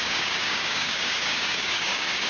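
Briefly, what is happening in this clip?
Heavy rain falling steadily, a dense even hiss throughout.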